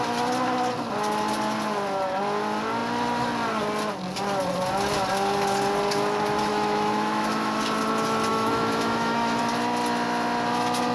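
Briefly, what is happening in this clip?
Rally car engine heard from inside the cabin, run hard on a gravel stage: revs climb and drop repeatedly through gear changes and lifts.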